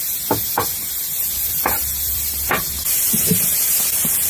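Chinese cleaver cutting through tomato and striking a wooden cutting board: four sharp knocks spread over about two seconds, then a few fainter taps.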